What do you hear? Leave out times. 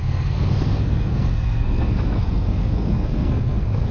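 Motorcycle riding at cruising speed: heavy wind rush on the bike-mounted microphone over the engine running underneath, its pitch shifting a little now and then.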